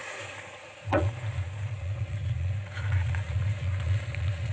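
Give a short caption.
Thick ground masala paste poured and scraped from a clay bowl into a clay pot of half-cooked chicken frying in oil, with a faint sizzle.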